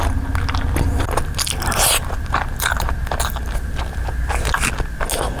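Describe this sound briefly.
A person chewing and biting into spicy chicken and Schezwan fried rice eaten by hand: a continuous run of short mouth clicks and crunches.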